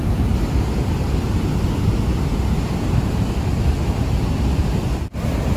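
Mistaya River rapids churning through a rock canyon: a steady rushing of white water, cutting out for an instant about five seconds in.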